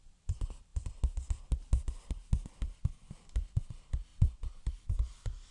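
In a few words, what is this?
tapping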